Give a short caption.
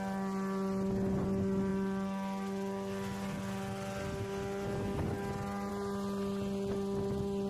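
Single-seat coaxial helicopter flying at very low altitude: a steady engine and rotor drone that holds one pitch, with a rushing of air that swells a few times.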